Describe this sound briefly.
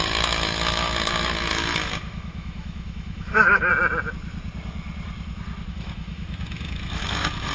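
ATV engines: a quad idles with a steady low hum while another is revved hard.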